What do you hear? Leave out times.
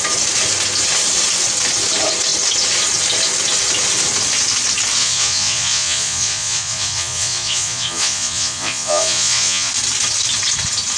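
Garlic frying in hot oil in a stainless steel wok.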